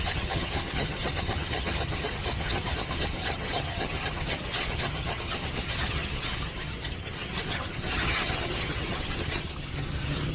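Machete blade digging into soil around serut roots: a run of small irregular scrapes and taps as it cuts through earth and root, with one sharper knock near the end.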